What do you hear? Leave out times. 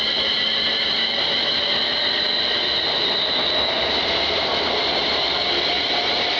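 Class 350 Desiro electric multiple unit running past on the far track.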